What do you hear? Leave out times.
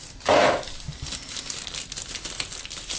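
Crinkling and rustling of the translucent bag around the phone's boxed earphones as it is handled and torn open.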